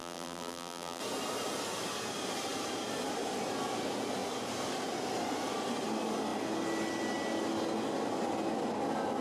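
Steady rumble of CTA Blue Line 2600-series subway trains in the tunnel: one train running away and the next approaching, growing a little louder near the end, with faint brief whines around six and a half seconds in.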